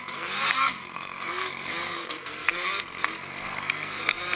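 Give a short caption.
Yamaha Banshee quad's two-stroke twin engine revving up and down with the throttle while riding rough sand trails.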